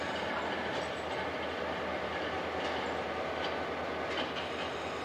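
Diesel locomotive engine idling steadily inside an engine house, with a few faint clicks.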